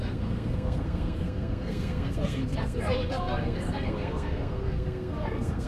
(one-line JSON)
{"title": "neoscenes: 431 bus to Millers Point", "date": "2010-09-11 22:26:00", "latitude": "-33.87", "longitude": "151.21", "altitude": "56", "timezone": "Australia/Sydney"}